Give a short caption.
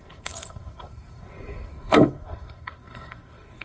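Scattered knocks and clicks from a fish and net being handled in a small boat.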